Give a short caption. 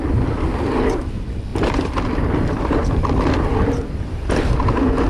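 Electric mountain bike ridden down a dirt flow trail: knobby tyres rolling over packed dirt, with the bike rattling over bumps and wind buffeting the action camera's microphone.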